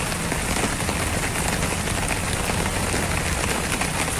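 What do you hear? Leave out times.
Steady rain falling and pattering on surfaces, an even hiss of many drops.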